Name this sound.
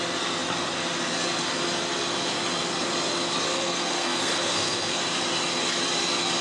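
steam whistle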